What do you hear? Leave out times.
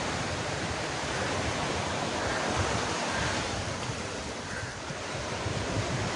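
Sea waves breaking on the shore close by.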